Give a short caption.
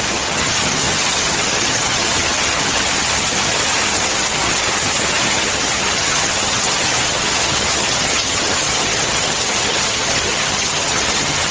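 Heavy downpour of rain falling on leaves and ground, a steady, dense hiss.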